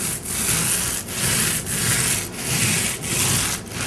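A 9-inch paint roller loaded with wet metallic paint rolling up and down a wall, a rough rasping noise in repeated strokes with short breaks between them.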